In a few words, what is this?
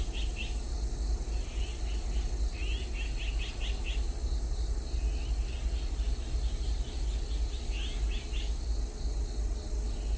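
magpie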